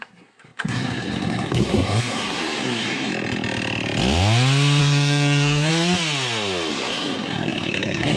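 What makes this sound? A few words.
chainsaw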